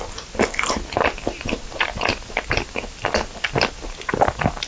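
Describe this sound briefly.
Biting and chewing of soft cream-filled maritozzo buns, with many small irregular crunchy clicks and crackles throughout.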